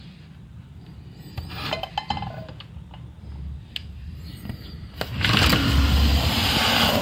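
A glass sliding window/door in an aluminium frame being opened by hand: a click a little over four and a half seconds in, after which the steady noise of the outdoors comes in. Before that, only a few faint clicks of handling.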